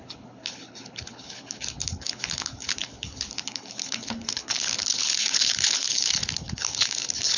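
Foil wrapper of a trading card pack crinkling as it is handled and pulled open, with scattered sharp clicks at first and denser crinkling from about halfway through.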